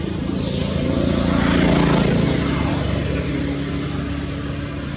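Engine of a passing vehicle or low aircraft, a steady drone that swells to its loudest about two seconds in and then fades away.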